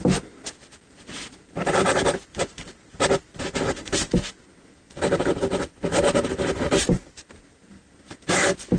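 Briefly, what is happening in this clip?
Pilot 78G fountain pen nib scratching across paper while writing by hand, in short stop-start strokes with brief pauses between words and lines.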